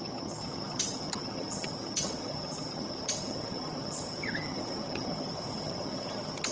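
Steady high-pitched insect trill with short, sharp chip calls about once a second. A brief falling whistle comes about four and a half seconds in, and a louder, fuller call comes near the end.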